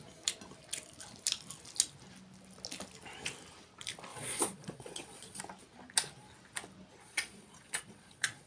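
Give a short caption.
Close-up eating sounds: a man chewing and biting rice and chicken curry eaten by hand.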